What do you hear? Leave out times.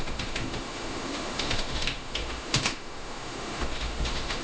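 Typing on a computer keyboard: a run of irregular key clicks as a short command is entered.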